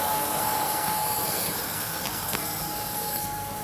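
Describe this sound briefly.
Grundfos CR3-10 vertical multistage pumps with permanent-magnet motors running at reduced speed: a steady mechanical hum with a faint high whine that comes and goes, easing slightly quieter. The booster set is winding down with no water demand, its pumps slowing and switching off one by one.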